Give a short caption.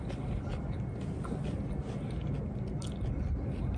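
A person chewing a mouthful of food.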